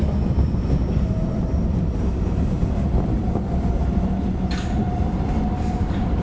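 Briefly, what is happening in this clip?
Osaka Metro 10 series subway train running.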